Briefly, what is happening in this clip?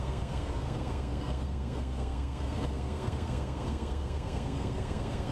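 Steady rush of air inside the cockpit of a Schweizer 2-33A training glider under tow, a loud, even wind noise with a deep rumble underneath.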